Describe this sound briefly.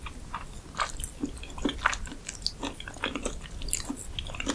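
Close-miked chewing of soft beef spinal cord: wet, sticky mouth clicks and smacks coming thick and fast.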